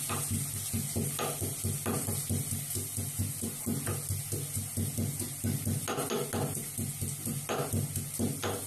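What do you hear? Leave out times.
Stone pestle pounding ginger and garlic cloves in a stone mortar.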